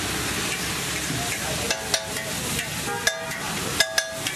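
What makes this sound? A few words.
griddle cooking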